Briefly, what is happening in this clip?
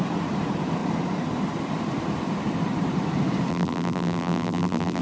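Steady road and engine noise heard from inside a moving car.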